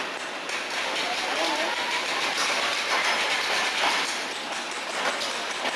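Pretzel dark ride car travelling and spinning along its floor track, its wheels and drive making a steady mechanical running noise.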